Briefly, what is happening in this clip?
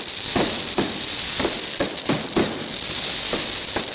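Fireworks display.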